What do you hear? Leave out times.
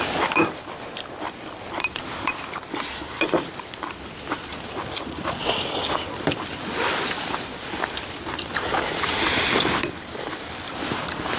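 People eating: chopsticks and spoons clicking against ceramic bowls many times, with chewing and slurping of stew from spoons and bowls.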